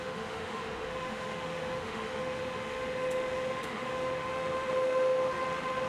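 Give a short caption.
An unexplained, steady trumpet-like drone of the kind reported as mysterious 'screeching trumpet' sky sounds.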